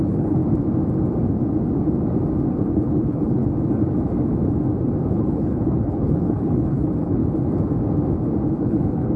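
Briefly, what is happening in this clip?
Steady cabin roar of an Airbus A320neo with Pratt & Whitney PW1100G geared turbofans, touching down and rolling out on the runway with its spoilers raised, heard from a window seat over the wing.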